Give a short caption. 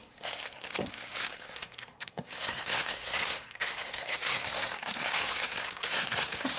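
Wooden rolling pin working pie dough under a covering sheet, the sheet crinkling and rustling continuously, with a few sharp knocks.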